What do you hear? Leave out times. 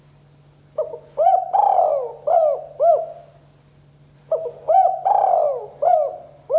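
Spotted dove cooing: two phrases of about five arched coo notes each.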